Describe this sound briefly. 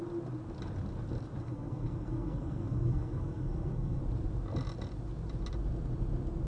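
A car driving at road speed, heard from inside the cabin: a steady low rumble of tyres and engine, with a few brief knocks over bumps in the road.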